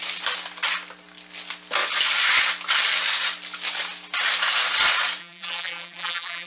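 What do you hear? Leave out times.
Handfuls of crisp, oven-dried bread cubes being scooped off a parchment-lined baking sheet and dropped into a plastic bread bag.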